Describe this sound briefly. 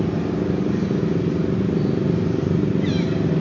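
Steady low hum of a running motor, several tones held together without change. A few brief high chirps sweep downward over it now and then.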